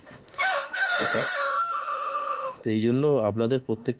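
A rooster crows once: a single long, drawn-out call of about two seconds, starting about half a second in.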